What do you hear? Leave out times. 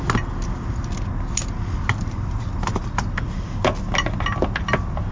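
Metal hardware of a tie-down strap clicking and jingling as the strap and buckle are fitted around a portable generator.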